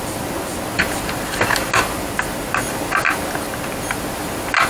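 Scattered light clicks and taps, about eight of them starting about a second in, from handling the opened plastic shell of a drone remote controller and the metal antenna connector being fitted into it.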